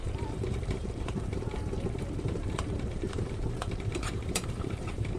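Chopped tomatoes simmering in a nonstick frying pan while a metal spoon stirs and mashes them, with a few sharp clicks of the spoon against the pan, the loudest a little before the end.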